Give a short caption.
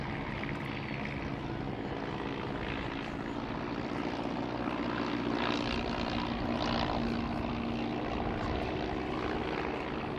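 Piston engines of replica SE5A biplanes droning in a flypast.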